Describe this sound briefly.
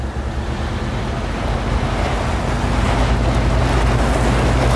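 A vehicle's engine running as it drives over a soft sand track.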